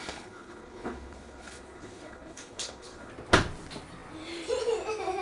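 A single sharp knock about three and a half seconds in, the loudest sound here, with a fainter click earlier.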